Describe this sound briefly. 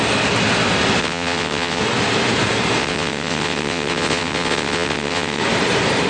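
A long freight train of empty open wagons rolling past close by: a steady noise of steel wheels running on the rails, with no pause.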